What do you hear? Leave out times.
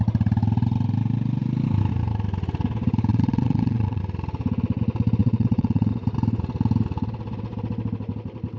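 Royal Enfield Bullet Standard 350's single-cylinder engine running through an aftermarket Omesh Superfine silencer that has two baffles instead of the stock five.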